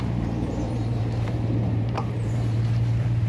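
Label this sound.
engine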